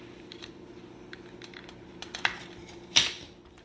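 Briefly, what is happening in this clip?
Scattered clicks and knocks of a plastic analog timer housing, its wires and a screwdriver being handled and set down on a tabletop, over a steady low hum.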